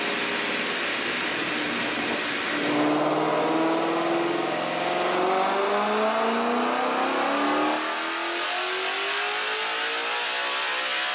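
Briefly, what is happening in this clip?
Supercharged 5.0-litre Coyote V8 of a 2016 Mustang GT making a full-throttle dyno pull.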